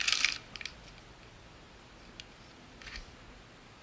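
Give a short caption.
Clear plastic bags crinkling as the multimeter's test leads and cable are handled, in irregular bursts.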